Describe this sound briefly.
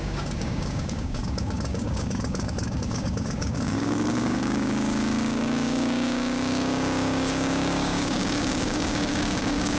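Twin-turbo Chevy Nova drag car making a pass down the road.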